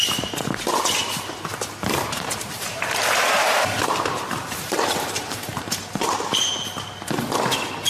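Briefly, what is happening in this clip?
Tennis rallies on an indoor hard court: rackets striking the ball in quick exchanges, sneakers squeaking sharply on the court surface and players' footsteps.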